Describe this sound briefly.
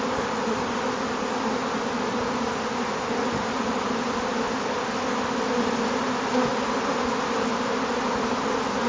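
Steady hum of a large swarm of honeybees buzzing in flight as the swarm moves into a wooden hive box, clustering at the entrance. The hum holds even and continuous, with several pitches layered together.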